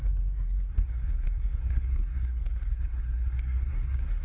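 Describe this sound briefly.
PGO 500i off-road buggy's engine running under way, heard from on board: a steady low drone whose pitch rises and falls a little as the throttle changes.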